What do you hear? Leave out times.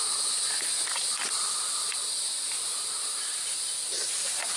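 Turkey vultures flapping and shifting among the tree branches.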